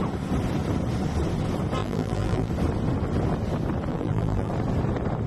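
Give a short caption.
Wind buffeting the microphone: a loud, steady, low rumbling noise.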